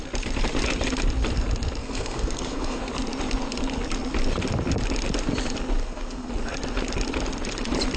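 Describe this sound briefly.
Mountain bike rolling over a stone flagstone path, the tyres and bike rattling steadily with irregular sharp knocks as it runs over the slabs and their joints.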